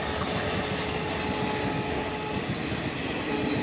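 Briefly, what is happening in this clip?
Twin ALCO WDM3D diesel locomotives chugging as they approach with a passenger train, their engine drone sliding down in pitch as they near.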